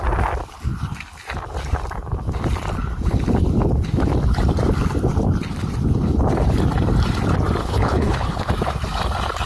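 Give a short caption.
Shallow seawater sloshing and splashing as a German shepherd wades through it along the shoreline.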